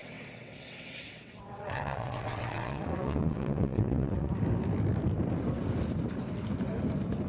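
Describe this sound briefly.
Rally cars at speed on a gravel stage.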